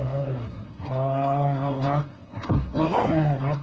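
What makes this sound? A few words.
dog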